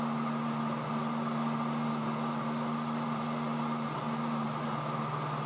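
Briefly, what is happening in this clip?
Electric heat gun running steadily, its fan blowing hot air onto an aluminium slug mould to preheat it for casting.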